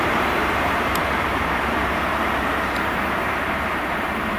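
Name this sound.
train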